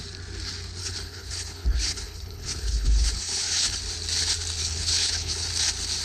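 Footsteps crunching through thick dry fallen leaves, about two steps a second from about one and a half seconds in. Low rumbles on the microphone twice early in the steps.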